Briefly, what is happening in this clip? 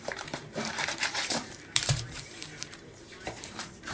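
Plastic packaging crinkling and tearing as trading-card boxes and packs are opened by hand, with a few sharp knocks.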